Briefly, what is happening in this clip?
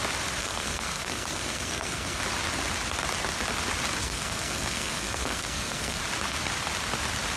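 Steady rain falling on broad leaves and foliage, a constant hiss with many separate drop hits ticking on the leaves.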